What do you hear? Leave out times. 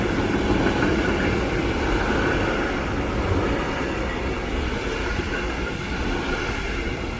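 A train running through the station on the nearest track under the trainshed roof: a steady rumble of wheels on rail.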